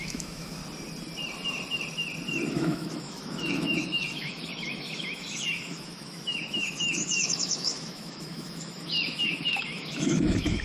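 A songbird singing a short phrase of about five quick repeated notes, again every two and a half to three seconds, over faint outdoor ambience. Near the end come louder knocks and rustling of handling close to the microphone.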